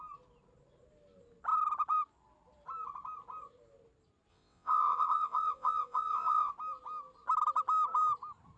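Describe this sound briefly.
Zebra dove (perkutut) singing.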